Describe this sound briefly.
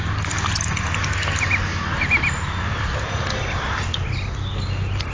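Farmyard ducks feeding on grass, with a few short high calls in quick twos and threes and faint scattered pecking clicks over a steady low hum.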